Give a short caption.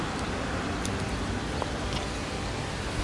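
Steady hum of road traffic, with a few faint light clicks.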